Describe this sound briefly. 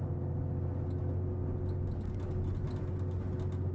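Hankyu Bus KL-JP252NAN (Nissan Diesel JP-series city bus) under way: steady diesel engine hum with a drivetrain whine that rises and falls in pitch.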